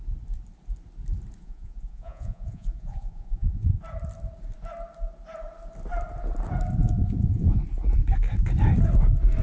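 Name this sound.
dog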